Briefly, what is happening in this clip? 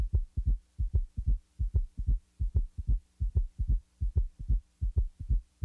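Recorded auscultation heart sounds.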